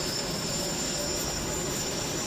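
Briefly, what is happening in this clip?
Turboshaft engines of AH-1S Cobra attack helicopters starting up.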